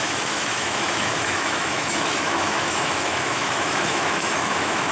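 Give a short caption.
Sliced onions sizzling steadily in hot mustard oil in a kadai, with a few faint ticks scattered through the frying.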